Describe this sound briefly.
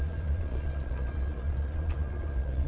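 Scania K410 coach driving at speed, heard from inside the cabin: a steady deep rumble of engine and road noise, with a thin steady whine above it.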